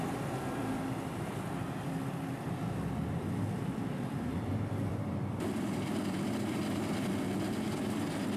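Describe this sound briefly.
Heavy diesel road-paving machinery running steadily at close range. A rubber-tyred road roller is heard first.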